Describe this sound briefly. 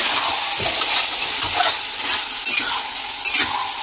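Chicken curry sizzling in a steel kadai on a gas burner as it is stirred, with a spoon clicking and scraping against the pan now and then.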